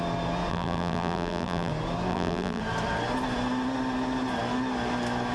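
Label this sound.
car engine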